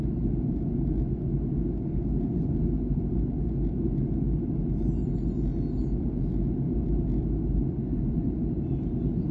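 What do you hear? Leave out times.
Steady low roar of a Boeing 737-800's cabin in flight: CFM56-7B engine and airflow noise heard from a seat near the wing, unchanging throughout.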